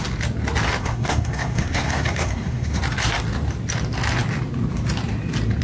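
Plastic layers of a budget 4x4 Rubik's cube clicking and clacking as they are turned in quick, irregular twists during an edge-pairing move, with one louder clack about three seconds in.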